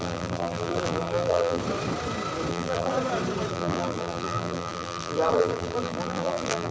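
Murmur of a large outdoor crowd, many people talking at once at a distance, over a faint steady hum. A single nearer voice stands out briefly about five seconds in.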